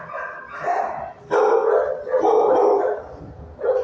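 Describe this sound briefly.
Dogs barking in a shelter kennel block.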